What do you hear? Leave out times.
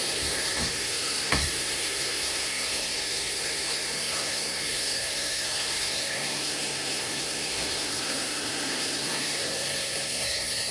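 Electric dog clippers fitted with a #7 blade running steadily, a constant motor hum, as they cut through a dog's coat.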